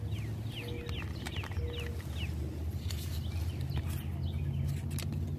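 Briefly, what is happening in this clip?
Hands handling and peeling vinyl stickers and their paper backing and rubbing them flat onto a wooden boat wall: a run of crinkles, rubs and small taps over a low steady rumble.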